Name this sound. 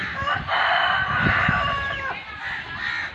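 rooster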